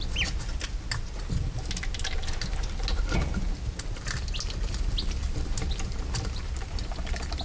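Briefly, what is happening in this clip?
Baby chicks and ducklings peeping softly now and then in short rising chirps, with scattered light ticks and taps from their feet and beaks. A steady low hum from the brooder heater and wind on the steel barn runs underneath.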